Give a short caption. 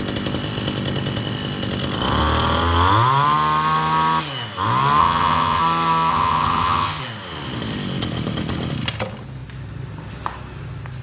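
Stihl FR 2601 backpack brush cutter's 26cc two-stroke engine running on a test start.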